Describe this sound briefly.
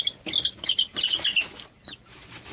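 A group of young chicks peeping.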